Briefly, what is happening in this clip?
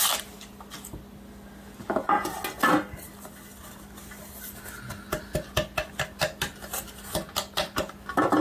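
Butter paper rubbed briskly around the inside of an aluminium cake tin.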